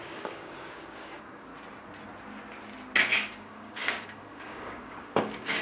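A few short scuffs and knocks of someone climbing a narrow stone spiral staircase, about three seconds in, again a second later, and twice near the end, over a steady low background.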